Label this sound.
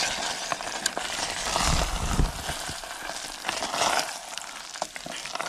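frying pan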